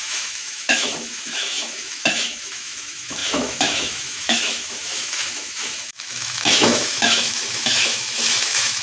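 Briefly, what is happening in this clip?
Fried rice stir-frying in an aluminium wok.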